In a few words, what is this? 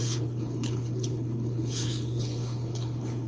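spoon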